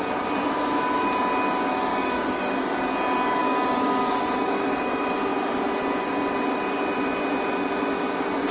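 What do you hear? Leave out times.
Makplast 350 g plastic injection moulding machine running, a steady mechanical hum of its hydraulic pump motor with several fixed tones.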